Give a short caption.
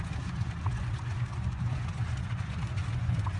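Horse-drawn Amish buggy rolling along the road: a steady low rumble from the wheels, with faint short ticks of the horse's hoofbeats.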